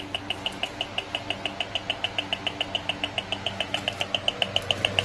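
Gigahertz Solutions NFA 1000 magnetic-field meter's built-in speaker sounding its audio signal, a fast even series of short chirps about eight a second, quickening slightly near the end; the signal follows the magnetic field it is measuring from an electric fan's motor. A steady low hum runs underneath.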